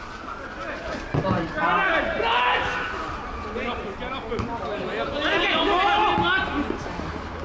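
Players shouting and calling out across an open football pitch, with a few sharp thuds of the ball being kicked.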